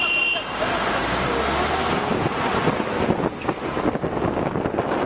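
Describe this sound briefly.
Busy street traffic heard from a moving vehicle: engines and tyres.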